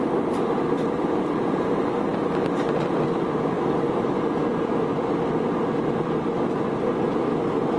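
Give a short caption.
Steady cabin noise of an Airbus A320-200 in flight, heard inside the cabin by the wing: an even drone of engines and rushing air with a constant low hum.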